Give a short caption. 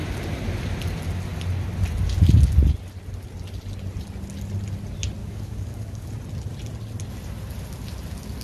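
Rain pattering steadily, with many scattered drops tapping on nearby surfaces, just after a hailstorm.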